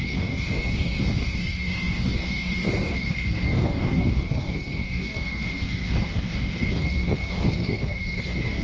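Fishing boat's engine running steadily, a low rumble with a thin high whine over it, with water washing below.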